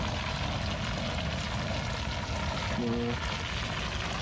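Battered shark pieces deep-frying in a pot of hot oil, a steady sizzle. A brief voice sound cuts in about two and a half seconds in.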